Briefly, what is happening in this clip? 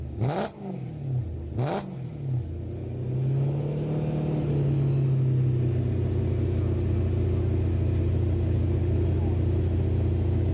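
Heavily modified exhausts of a Nissan R35 GT-R (decatted Meisterschaft system, twin-turbo V6) and a BMW E92 M3 (SuperSprint with F1 race mufflers, V8) running loud.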